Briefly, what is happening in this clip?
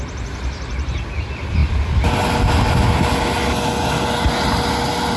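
Low rumble of a self-propelled track maintenance machine on the rails.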